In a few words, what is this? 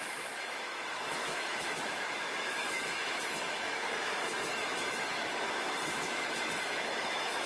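passenger train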